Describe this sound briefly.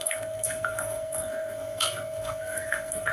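Close-miked irregular soft clicks and crackles, a few sharper than the rest, over a steady high electrical whine from the recording chain.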